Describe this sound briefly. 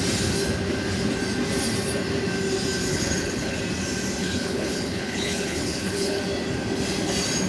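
Union Pacific double-stack intermodal freight train rolling steadily past: a continuous rumble and clatter of steel wheels on rail.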